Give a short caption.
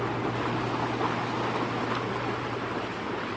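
Steady wash of open-water and wind noise around a boat on calm water.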